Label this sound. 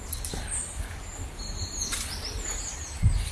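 songbird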